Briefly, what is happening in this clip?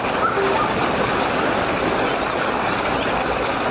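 Shallow stream rushing steadily over rocks, a dense, even rush of water.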